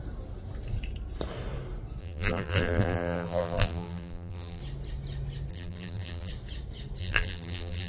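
A disposable lighter being struck, with a short run of scrapes and clicks and a sharp click just before three and a half seconds in as it lights. A single sharp click follows later, near the end.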